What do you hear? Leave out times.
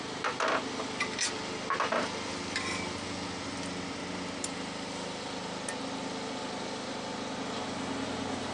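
Scattered sharp metal clinks and knocks from hand tools, bolts and a brake caliper bracket as the bracket is unbolted from a truck's front wheel hub and set down.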